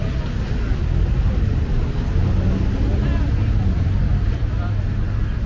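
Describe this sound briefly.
Open-air street market ambience: indistinct voices of people talking among the stalls over a steady low rumble.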